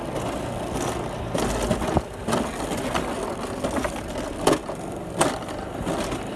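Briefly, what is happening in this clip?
Mountain coaster sled's wheels running along its steel tube rail: a steady rumble broken by frequent sharp clacks and knocks.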